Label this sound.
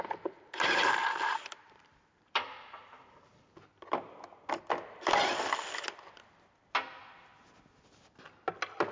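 power tool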